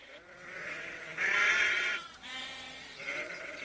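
Sheep bleating, several wavering calls one after another, the loudest about one and a half seconds in.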